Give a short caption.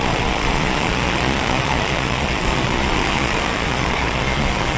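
Steady rushing outdoor background noise with a low rumble and a faint low hum running under it.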